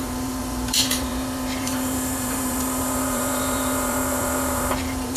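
Small DC motor of the CD changer's belt-drive assembly running with a steady whine for about three seconds, turning the belt. A sharp click comes about half a second in and another near the end.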